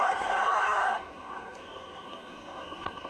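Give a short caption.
Cricket stadium ambience.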